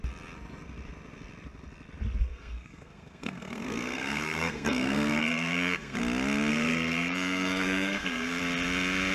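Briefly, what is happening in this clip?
Honda CRF250R four-stroke single-cylinder dirt bike engine at speed, with wind noise on the helmet. The revs fall away as the bike slows, and it runs at low, wavering revs with a couple of low thumps.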